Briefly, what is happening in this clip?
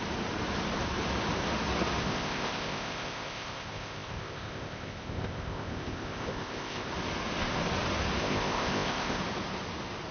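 Sea waves breaking and washing up a sandy beach.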